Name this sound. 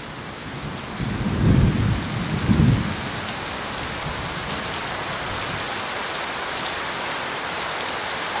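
rain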